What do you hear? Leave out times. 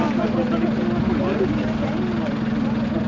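Steady low hum of an idling vehicle engine under several people talking close by.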